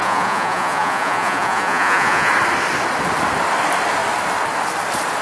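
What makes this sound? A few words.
ambient noise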